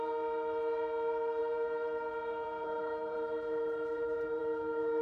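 Locomotive horn of an approaching train blowing one long, unbroken multi-tone blast, starting abruptly and growing slightly louder near the end.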